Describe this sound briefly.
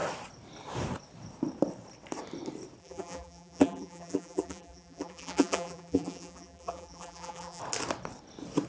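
A knife slitting and scraping through plastic stretch wrap and tape on a cardboard parcel, with irregular crinkling, scratching and tearing of the plastic film.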